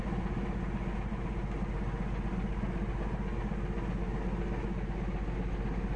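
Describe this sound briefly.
Fishing vessel's diesel engine running steadily: a deep, unbroken hum with several held tones above it, level and unchanging throughout.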